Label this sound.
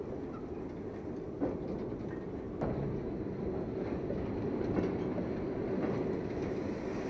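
train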